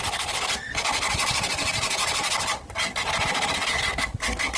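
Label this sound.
wood abrading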